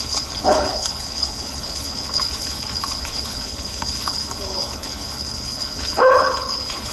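Two short voiced calls, about five and a half seconds apart, the second louder, over a steady low hum and a thin high whine.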